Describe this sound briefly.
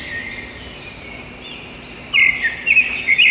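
Birds chirping in repeated short bursts, with clinks and splashes from dishes being washed by hand in water.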